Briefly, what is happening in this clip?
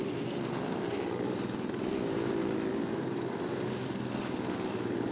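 Stunt motorcycle engine running steadily as it circles the wooden wall of death.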